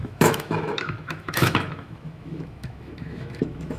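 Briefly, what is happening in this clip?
A few knocks of wooden parts being handled.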